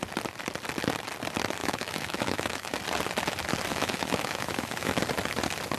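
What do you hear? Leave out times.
Heavy rain.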